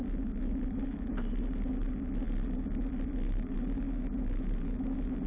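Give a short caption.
Steady, loud road noise of a bicycle ride along a busy city avenue: a constant hum and rumble with motor traffic mixed in, unbroken throughout.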